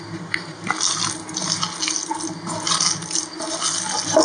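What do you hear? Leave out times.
Hand squeezing and kneading crumbly ragi flour dough in a bowl: faint, crackly, squelching rustles.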